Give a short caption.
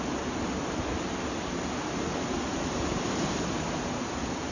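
WashTec gantry car wash at work on a car: rotating wash brushes turning against the bodywork and water spraying, a steady loud rushing noise.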